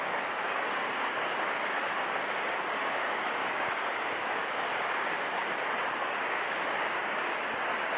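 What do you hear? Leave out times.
A rocky mountain stream rushing over boulders in small whitewater cascades: a steady, even rush of water.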